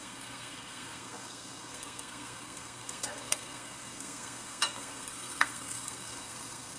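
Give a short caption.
Fried rice sizzling in a stainless steel pan as it is stirred.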